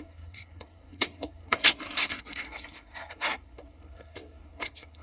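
Irregular metal clicks and clinks of the kit's small tools fitting onto a bolt head and its nut as the bolt is tightened into the Dobsonian telescope base, with the busiest clatter about one and a half seconds in.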